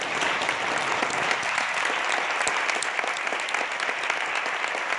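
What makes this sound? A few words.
applause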